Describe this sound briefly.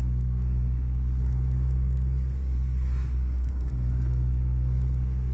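A 9th-gen Honda Civic Si's 2.4-litre K24 four-cylinder heard from inside the cabin through a Yonaka 3-inch exhaust and catless downpipe: a steady low exhaust drone while cruising.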